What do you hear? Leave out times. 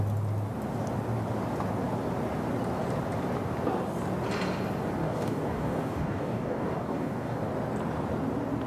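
Steady low murmur of a tennis stadium crowd waiting between points, with a few faint, scattered ticks.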